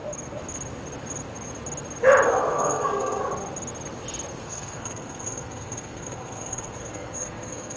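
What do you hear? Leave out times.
Dog barking: five single short barks at irregular intervals.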